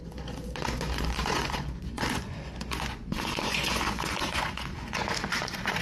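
Crumpled paper wrapper crinkling as it is handled and folded closed, with many small crackles and a short pause about halfway.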